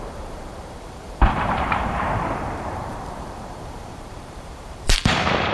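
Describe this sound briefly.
Rifle shots from an A1-pattern AR-15 firing 5.56 NATO.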